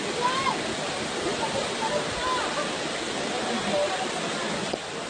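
Waterfall rushing steadily into a pool, with faint voices now and then and a single sharp click about four and a half seconds in.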